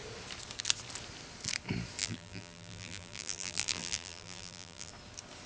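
Packaging crinkling and tearing, with scattered sharp clicks and a dull knock about one and a half seconds in, the loudest moment.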